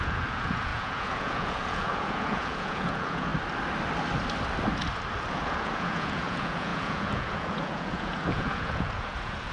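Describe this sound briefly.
Wind buffeting the microphone in gusts over a steady rush of wind and water.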